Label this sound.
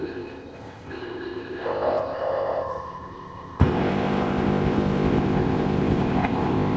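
vehicle interior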